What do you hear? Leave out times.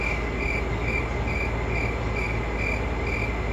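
Crickets chirping.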